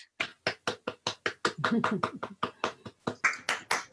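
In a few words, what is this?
clapping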